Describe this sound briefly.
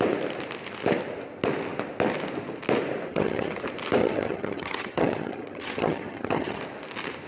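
Aerial fireworks going off in numbers.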